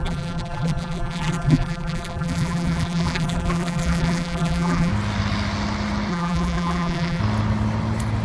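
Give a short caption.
A steady low mechanical hum, like an engine or machine running, with scattered light clicks and scuffs as two dogs wrestle and play.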